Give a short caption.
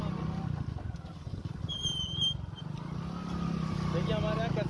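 A motor vehicle engine running with a steady low drone, under indistinct voices.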